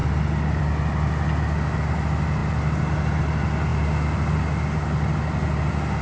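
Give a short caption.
Combine harvesters running while cutting rapeseed: a steady low engine drone.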